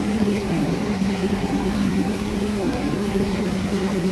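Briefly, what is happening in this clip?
Ship engines running with a steady low drone and a strong humming tone.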